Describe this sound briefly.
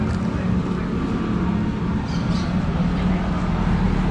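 Street traffic: motorcycle engines running and passing on a cobblestone street, with people's voices in the background.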